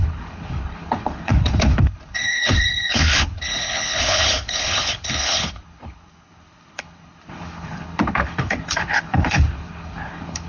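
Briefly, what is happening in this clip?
A ratchet on a long extension backing out the 7 mm screws at the right side of a 2003 Ford F-150 instrument cluster.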